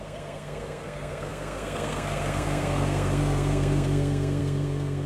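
Mk1 Ford Cortina engine running at low, steady revs as the car drives slowly past, growing louder as it comes close and loudest about three and a half seconds in, with tyre noise on the tarmac.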